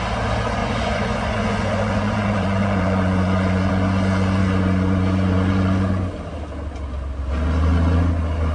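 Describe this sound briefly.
Komatsu D58P bulldozer's diesel engine working as the dozer pushes soil.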